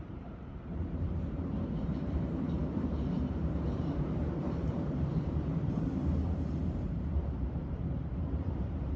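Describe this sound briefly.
Train running along the track, heard from inside the carriage.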